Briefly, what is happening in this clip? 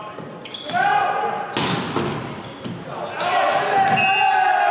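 Volleyball rally in a gymnasium.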